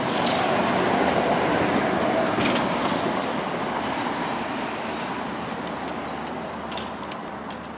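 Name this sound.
trolleybus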